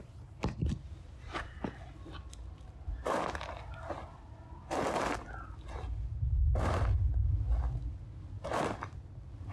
footsteps on gravel